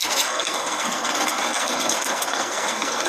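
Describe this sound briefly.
Spoon and fork clinking and scraping against plates of rice while eating: short, irregular light clicks over a steady background hiss.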